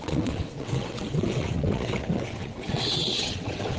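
Perkins 4-107 four-cylinder marine diesel running at idle as a low, uneven rumble, on its first run of the season. A short hiss about three seconds in.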